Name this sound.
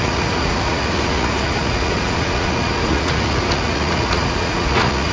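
room hum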